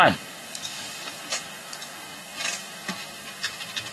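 A few faint, scattered clicks in near silence: trading cards and their plastic holders being handled on a table.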